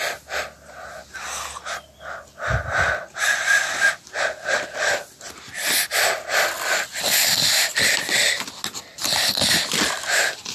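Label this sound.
breathing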